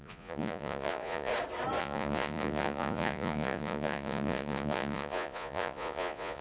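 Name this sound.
handsaw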